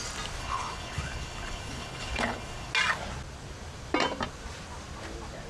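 Aluminium pot lid knocking against the pot as it is put on: a few sharp metallic clanks, the loudest about two and a half seconds in.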